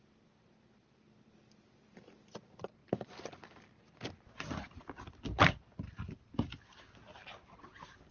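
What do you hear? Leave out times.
Hands working a crocodile hide on a cutting mat: a steel ruler laid down and shifted, and the stiff leather sliding and rustling, with scattered light taps and clicks.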